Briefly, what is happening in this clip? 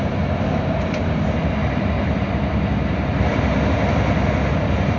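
Steady engine drone and road noise from inside the cab of a large vehicle on the move.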